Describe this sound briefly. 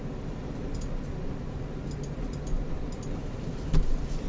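Irregular clicks of a computer keyboard and mouse, coming in small clusters with pauses between them, over a low steady hum.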